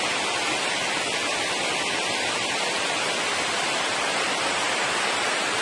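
Cola de Caballo waterfall, a tall fall pouring onto rocky cascades: a steady, even rush of falling water.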